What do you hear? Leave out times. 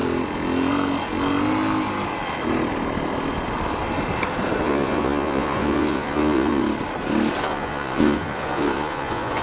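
Motor vehicle engine running and revving, its pitch rising and falling.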